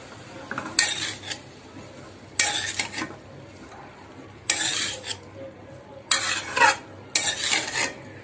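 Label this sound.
spatula stirring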